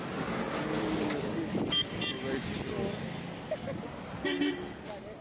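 Short vehicle horn toots, several times, over road traffic noise with voices in the background.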